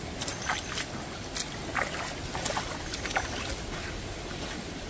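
Nortiv8 Armadillo 2 waterproof suede hiking boots splashing step by step through a shallow creek, an uneven run of short splashes, over the steady rush of the flowing water.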